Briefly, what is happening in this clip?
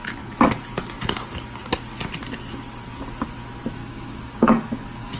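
Tarot cards being shuffled by hand: irregular light snaps and flicks of card stock.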